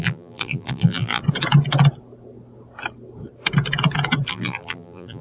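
Typing on a computer keyboard: a run of quick keystrokes for about two seconds, a single key about a second later, then a second, shorter run of keystrokes.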